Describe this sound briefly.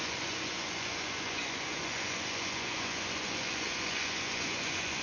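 Glass V-groove grinding machine running, its water-cooled abrasive wheel cutting a groove into a glass sheet pushed over it by hand: a steady grinding noise with a faint hum under it.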